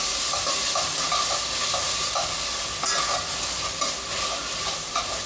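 Sofrito of onion, peppers, garlic and tomato paste sizzling steadily in the pot as it is stirred, with a few light scrapes and taps of the stirring utensil against the pot.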